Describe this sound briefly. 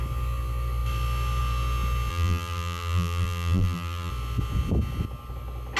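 Bendpak LR-60P low-rise car lift's electric hydraulic power unit running steadily while it raises a car to full height.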